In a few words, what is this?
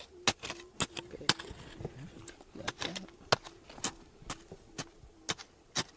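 knocking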